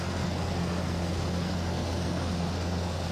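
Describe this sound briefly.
Kubota combine harvester's diesel engine running steadily as the machine cuts rice, heard from the operator's seat as a loud, even drone that does not change.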